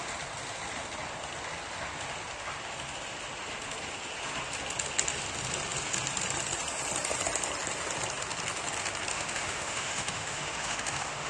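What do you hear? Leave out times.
HO-scale model trains running on the layout's track: a steady rolling noise of metal wheels on rails with motor hum.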